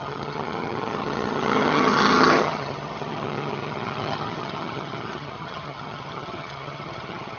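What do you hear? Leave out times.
Motorbike engine running steadily underneath.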